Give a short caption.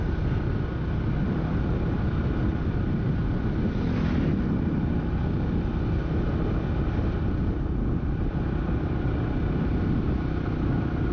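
Steady engine and wind noise of a motor vehicle travelling along a road.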